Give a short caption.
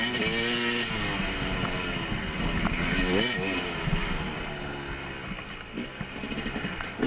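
KTM 250 EXC enduro motorcycle engine under way, its pitch rising and falling over and over as the throttle is opened and closed.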